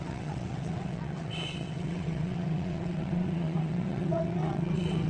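Street traffic: a steady low engine hum from idling vehicles, with brief snatches of voices in the background.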